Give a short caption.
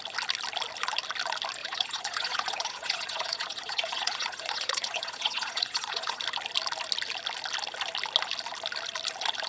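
Shallow stream trickling over stones and leaf litter, a steady, gentle burble of many small splashes.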